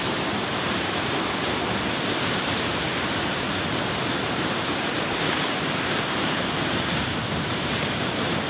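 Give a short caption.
Sea surf breaking and washing over a rocky shore: a steady, unbroken rush of waves.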